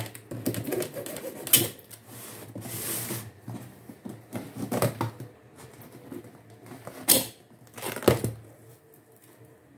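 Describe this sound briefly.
Packing tape being peeled and ripped off a cardboard shipping box and the box flaps pulled open: irregular crackles, rustles and knocks of cardboard.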